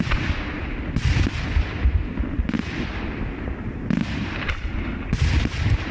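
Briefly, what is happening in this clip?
Aerial firework shells bursting in quick succession at a fireworks display.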